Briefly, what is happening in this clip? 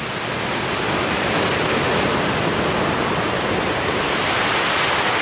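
Ocean surf.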